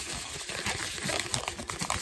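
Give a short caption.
A glove being pulled onto a hand, crinkling and rustling with many small crackles.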